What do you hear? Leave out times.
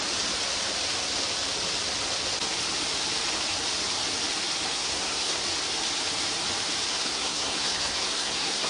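Steady, even rushing noise like running or falling water, unchanging throughout.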